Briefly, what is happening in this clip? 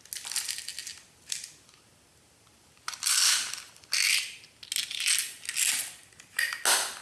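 Hard plastic toys and toy cases being handled and opened: scattered clicks, rattling and rubbing of plastic.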